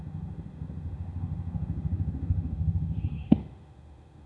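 A wooden bat hitting a cricket ball once, a single sharp crack about three and a half seconds in, over a low fluttering rumble.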